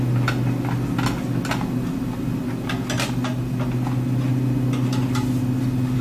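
Scattered light clicks and taps of a graphics card and its metal bracket knocking against a PC case's expansion-slot area as the card is lined up by hand, over a steady low hum.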